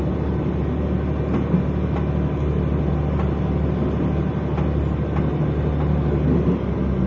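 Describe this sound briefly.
KiHa 120 diesel railcar running at steady speed: a steady diesel engine drone with the rumble of wheels on the rails.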